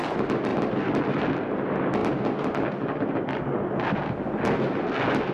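Many fireworks going off at once: a continuous rumble of overlapping bangs with frequent sharp cracks. A high whistle starts near the end and falls slightly in pitch.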